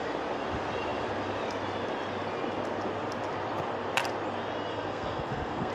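Steady rushing background noise with a faint low hum underneath, broken by one sharp click about four seconds in.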